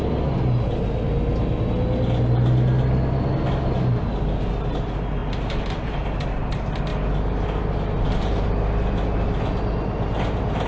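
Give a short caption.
Onboard sound of a MAN Lion's City G articulated city bus under way.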